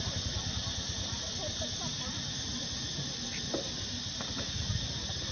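Insects droning steadily with a high, even hiss, over a constant low rumble, with a few faint short chirps scattered through.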